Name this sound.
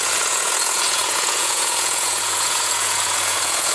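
hedge trimmer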